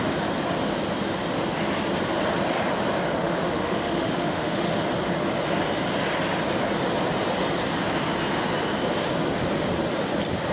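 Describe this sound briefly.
Avro RJ100 jet airliner being pushed back, its turbine noise a steady high whine over an even broad rush.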